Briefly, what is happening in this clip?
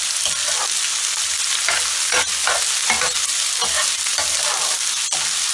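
Sliced red onions sizzling in oil in a nonstick frying pan, with a steady hiss and frequent clicks and scrapes as a spatula stirs and turns them against the pan.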